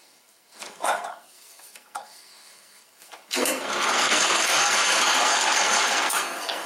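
A single metal clunk about half a second in. From about midway, an Atlas metal lathe's motor and belt-driven spindle run with a steady whir for about three seconds, then are switched off and wind down.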